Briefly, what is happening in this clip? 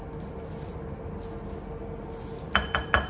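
Spoon tapping against a glass mixing bowl to knock off cornstarch.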